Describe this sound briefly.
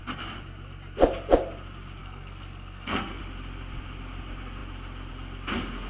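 Tow truck's engine running steadily at idle, with a few sharp clacks or knocks.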